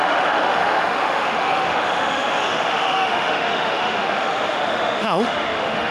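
Football stadium crowd noise, a steady wash of many voices that slowly eases, with a single spoken word near the end.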